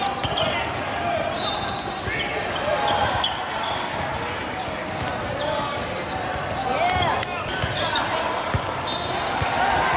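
Basketball game play in a large gym: sneakers squeaking on the court, the ball bouncing now and then, and players' and coaches' voices echoing in the hall.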